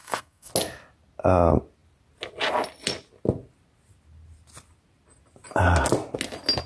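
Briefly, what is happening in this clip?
Hard stone pieces clicking and knocking together in scattered, light taps as they are handled and picked through.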